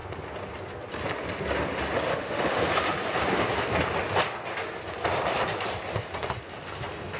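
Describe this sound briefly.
Heavy demolition machinery at work: a diesel engine runs steadily under the continuous crash and clatter of broken concrete and steel coming down.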